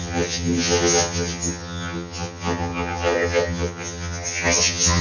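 A young German Shepherd panting, with scattered light clicks of its claws on a tiled floor, more of them near the end.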